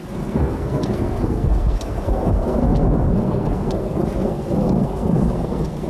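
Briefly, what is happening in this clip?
Thunderstorm on a film soundtrack.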